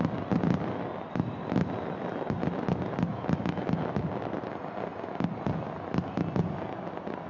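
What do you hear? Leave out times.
Fireworks going off: a rapid, irregular series of sharp bangs over a continuous crackling haze.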